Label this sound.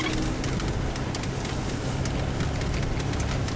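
duck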